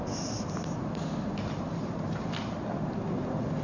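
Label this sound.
room tone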